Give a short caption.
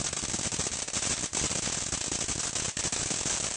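Ground fireworks going off: a dense, rapid crackle of pops and bangs.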